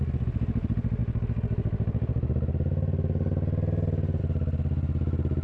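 Motorcycle engine running steadily on the move, with a fast even pulse, the note lifting a little midway and easing off again near the end.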